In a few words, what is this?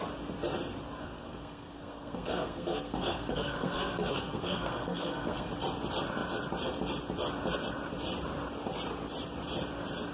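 pencil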